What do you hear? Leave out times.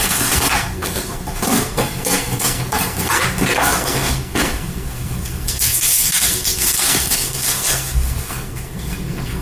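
Upper Deck Trilogy hockey trading cards being handled and sorted by hand: irregular papery rustles and light clicks of card stock.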